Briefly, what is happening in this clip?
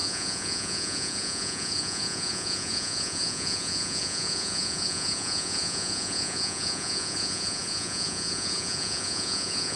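A faint, steady, high-pitched chorus of insects, one layer with a fast pulsing trill.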